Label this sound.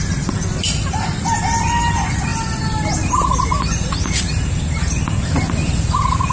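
rooster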